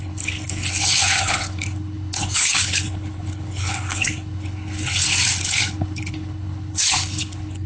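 Rice and vanpayar (brown cowpeas) being stirred and settled in water in an aluminium pressure cooker: a handful of short splashes and scrapes against the pot at irregular intervals. A faint steady hum runs underneath.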